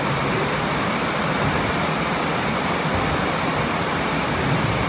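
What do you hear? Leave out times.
Heavy rain and floodwater rushing through a street: a steady, loud, unbroken rush of water.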